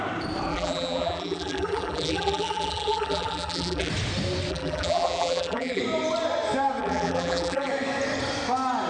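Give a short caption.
Live basketball play in a gymnasium: a ball dribbled on the hardwood floor, with players' voices calling out and echoing around the hall.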